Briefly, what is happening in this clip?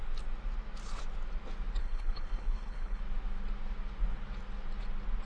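Steady low hum inside a car's cabin, as of the engine idling, with a few faint clicks of chewing.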